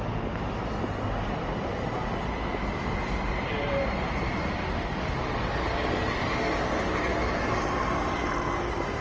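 Steady outdoor city rumble of passing vehicles, with a faint high whine that grows louder in the middle.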